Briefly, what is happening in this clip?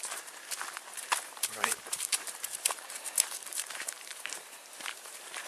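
Footsteps crunching on a gravel track.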